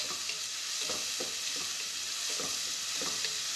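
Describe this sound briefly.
Sliced red onions sizzling as they sauté in hot oil in a deep cooking pot. A wooden spatula stirs them, knocking and scraping against the pot many times.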